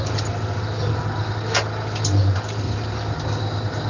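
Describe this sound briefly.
Steady low hum under a few short, sharp clicks and taps from hands and a spoon working in stainless-steel trays and a bowl of breadcrumbs.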